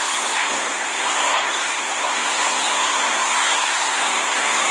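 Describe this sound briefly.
Hurricane-force wind and driving rain.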